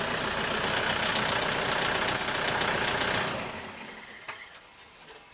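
Toyota pickup truck's engine idling, then switched off about three and a half seconds in as it is parked, with a thin high whine stopping at the same moment.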